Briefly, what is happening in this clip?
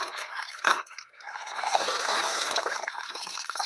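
Water splashing and dripping as hands swish leafy ropa bhaji greens around in a tub of water and lift dripping handfuls out.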